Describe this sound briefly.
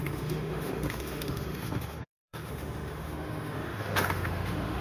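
A motor vehicle engine running steadily, a low even hum under rustling noise.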